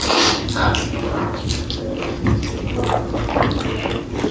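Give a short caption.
People chewing mouthfuls of dahi puri, with small wet clicks and a few sharper crunches.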